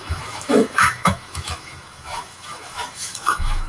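A few faint computer mouse clicks over quiet room tone, with a brief low rumble near the end.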